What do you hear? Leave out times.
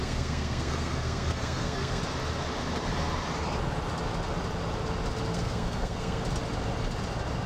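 Inside a LiAZ-5256.13 bus at highway speed: its engine drones steadily under loud tyre and road noise, with a few light cabin rattles.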